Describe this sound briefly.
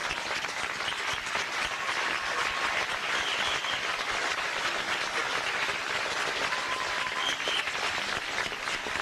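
Audience applauding, with a few shouts rising over the clapping.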